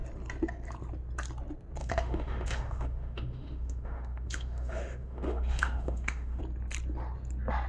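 A person chewing crispy batter-fried tempe gembus close to the microphone, with many sharp crunches and bites at an irregular pace.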